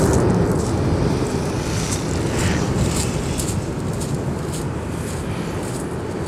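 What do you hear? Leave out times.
Lava fountains jetting from the Cumbre Vieja eruption's main vent: a continuous deep rushing rumble.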